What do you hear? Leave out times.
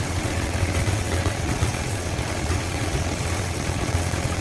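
Compressed-air paint spray gun hissing steadily over a low, steady machine rumble.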